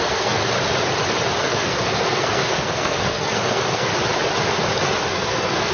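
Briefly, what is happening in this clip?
Mountain stream rushing over small rock cascades and waterfalls, a steady, unbroken splashing of falling water.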